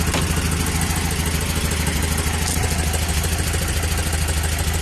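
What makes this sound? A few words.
car engine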